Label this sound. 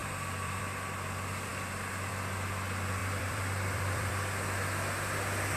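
truck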